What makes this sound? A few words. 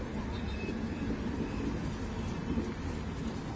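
train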